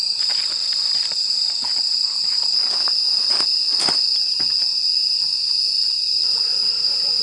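A steady, high-pitched chorus of crickets and other night insects, with a few faint taps scattered through it.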